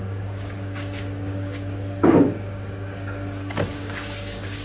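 A red plastic stool knocking as a baby monkey climbs onto it: one loud dull knock about two seconds in and a lighter one about a second and a half later, over a steady low hum.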